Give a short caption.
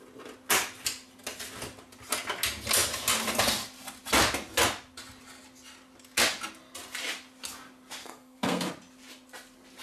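Scattered clicks, knocks and scrapes of a VCR's plastic cabinet and metal chassis being handled on a workbench: the machine tipped on its side and set back down, screws worked with a screwdriver. A faint steady hum runs underneath.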